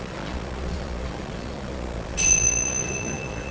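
A pair of small tingsha-style hand cymbals struck together once, about two seconds in, leaving a clear high ring of two steady tones that fades slowly.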